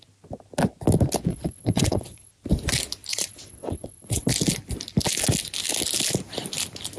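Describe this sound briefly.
Close scratching, scraping and rubbing in irregular bursts as a Bengal kitten paws at the phone and the fabric around it, right against the microphone.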